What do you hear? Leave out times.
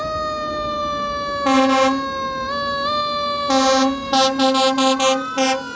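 Sirens on fire trucks driving past, several at once, each wailing slowly up and down in pitch.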